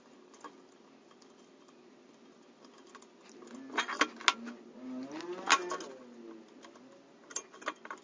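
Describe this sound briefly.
Light clicks, taps and scrapes of hand tools on an aluminium LED channel while wiring is prepared and soldered: a utility-knife blade scraping a rusty wire clean so solder will take, and a soldering iron touching the joints. A faint steady hum runs underneath.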